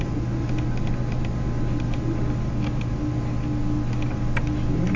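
Computer mouse clicking: repeated short sharp clicks, many in quick pairs, over a steady low hum.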